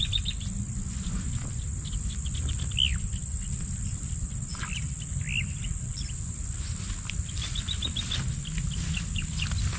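Insects buzzing steadily at a high pitch, with birds calling over them: a rapid trill at the start and again about seven seconds in, and a few short chirps between. A low rumble runs underneath.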